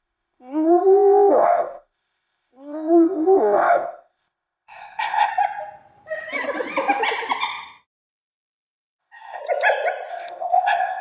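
Spotted hyena calling: two drawn-out calls, each about a second long and rising in pitch, then two longer bouts of rougher, more grating calls.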